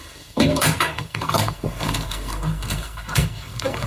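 Hands handling a metal watercolour paint palette: a few light clicks and taps, with the sharpest about a second in and again about three and a half seconds in.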